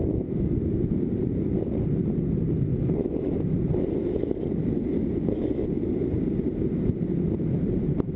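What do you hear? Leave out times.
Steady, muffled rush of wind and electric motor and propeller noise picked up by the camera riding on a foam FPV flying wing in flight.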